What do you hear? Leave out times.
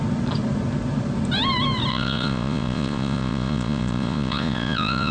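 Miniature Schnauzer giving two high-pitched, wavering cries.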